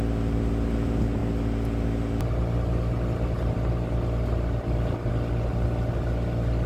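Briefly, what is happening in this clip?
Car ferry's engines running with a steady, low drone.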